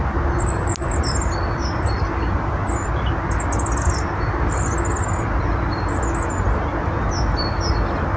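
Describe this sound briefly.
Small songbirds chirping and calling in quick, high notes throughout, over a steady outdoor background hiss.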